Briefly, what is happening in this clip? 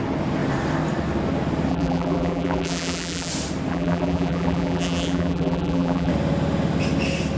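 Class 317 electric multiple unit heard from inside the carriage while running.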